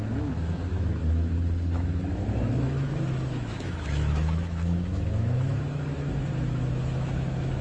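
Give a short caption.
Land Rover Discovery TD5's five-cylinder turbodiesel engine idling steadily.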